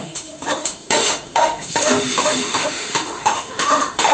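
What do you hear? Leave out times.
A utensil stirring and scraping in a metal cooking pan, with many irregular clinks and knocks.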